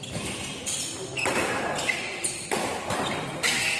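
Badminton rally: a series of sharp racket-on-shuttlecock smacks, with the noise of spectators' voices around them.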